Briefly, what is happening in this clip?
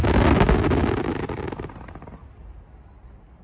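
Fireworks finale barrage: many shells bursting overhead in quick succession.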